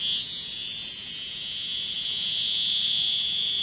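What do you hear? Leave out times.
Cicadas shrilling.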